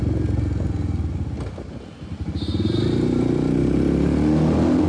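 Royal Enfield Hunter 350's single-cylinder engine running under way from the rider's seat. It eases off about one and a half seconds in, then pulls again and builds.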